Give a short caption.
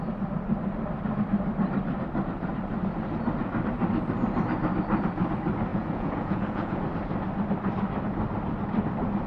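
USATC S160 steam locomotives hauling a train of coaches past: a steady rumble of exhaust and wheels on rail.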